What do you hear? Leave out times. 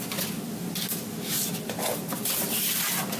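Sheets of paper being handled on a table.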